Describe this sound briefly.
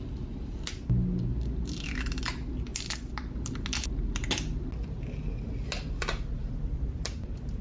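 Close-up crinkling, rustling and tearing of the thin plastic film wrapped around washi tape rolls as fingers peel it off, with many sharp fingernail clicks and taps on the rolls.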